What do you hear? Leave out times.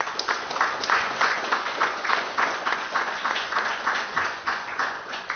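Audience applauding, many hands clapping together.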